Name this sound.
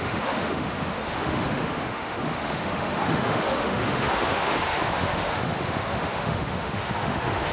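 waves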